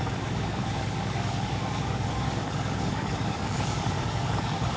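Boat engine running steadily while underway at sea, a constant low rumble with the wash of water and wind over it.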